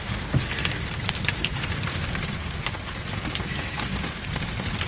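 A boat's cast-iron wood stove burning, with scattered, irregular crackles and ticks over a low steady rumble.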